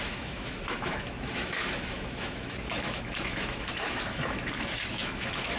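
Plastic-wrapped snack packages rustling and crinkling as they are handled and packed into an open suitcase, with two light knocks at about a half and one and a half seconds in and a busier run of small rustles near the end.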